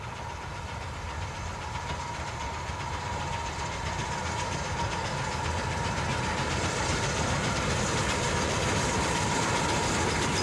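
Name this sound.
steam train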